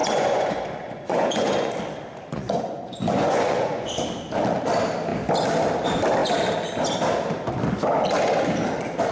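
Racquetball rally: sharp hits of the ball off racquets and the court walls, roughly one every second, each ringing on in the court's echo.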